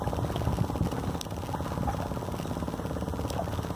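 Fishing boat engine running steadily with an even, rapid beat. A single sharp click comes about one and a half seconds in.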